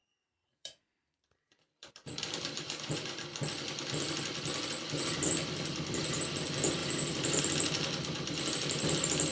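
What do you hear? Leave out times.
Sewing machine running steadily as it stitches fabric, in two long runs.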